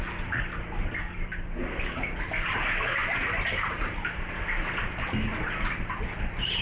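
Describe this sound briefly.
Bathwater sloshing and splashing as a fully clothed person shifts about and gets up in a filled bathtub.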